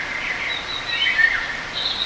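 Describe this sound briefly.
Background nature-sounds track of many small birds chirping and singing in quick, overlapping calls over a faint steady hiss.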